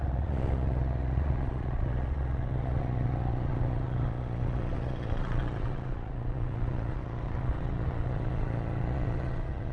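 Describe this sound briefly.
Motorcycle engine running steadily under the rider.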